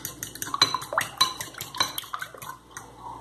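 Fork beating raw eggs in a bowl: a quick run of light clicks of the tines against the bowl, thinning out about two and a half seconds in.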